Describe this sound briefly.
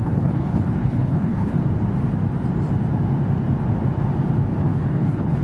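Steady low rumble of an E7 series Shinkansen train running at speed, heard inside the passenger cabin.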